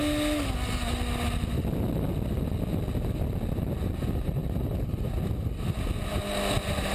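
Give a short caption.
Honda CB600F Hornet's inline-four engine running under way, with heavy rushing wind noise over the microphone.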